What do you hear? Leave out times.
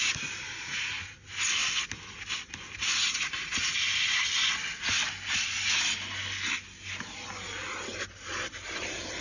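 Vacuum cleaner hose nozzle sucking dirt from car floor carpet: a loud suction hiss that swells and fades as the nozzle presses down and lifts, over a steady motor hum, with scraping against the carpet and scattered clicks of grit going up the hose.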